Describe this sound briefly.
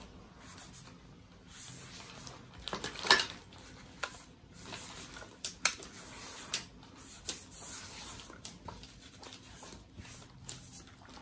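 Fingers and a foam applicator rubbing wood-care grease into the wooden stock of a Kar 98k airsoft rifle: faint, uneven rubbing.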